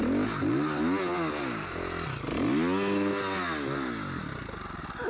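Dirt bike engine revved hard twice, its pitch climbing and falling each time, then settling back to a steadier run near the end.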